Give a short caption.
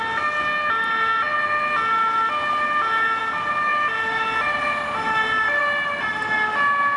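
French two-tone police siren alternating steadily between two notes, about a fourth apart, on passing unmarked police cars.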